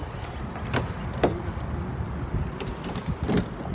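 Low, uneven rumble of wind and handling on a handheld phone's microphone outdoors, with a few sharp clicks.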